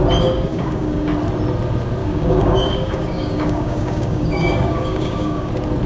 Recordist: Saso Puckovski
Description: Close to the harbour next to an industrial crane. Industrial noises, engines, breaking waves, people talking, bikes and birds in the distance. Recorded with ZOOM H2N Handy Recorder.